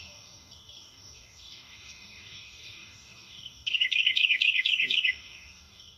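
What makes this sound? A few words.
songbird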